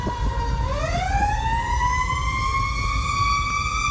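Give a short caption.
Fire engine siren wailing, heard from inside the cab of the moving fire engine.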